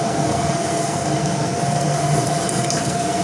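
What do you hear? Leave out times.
Batter-coated brinjal slices deep-frying in hot oil.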